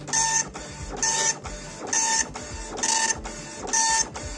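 Star NX dot-matrix printer printing a screen image in graphics mode: the print head buzzes across the paper in six short passes, about one a second, with quieter moments between them.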